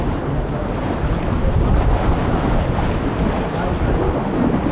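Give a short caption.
Boat running across choppy open sea: rushing water and wind buffeting the microphone.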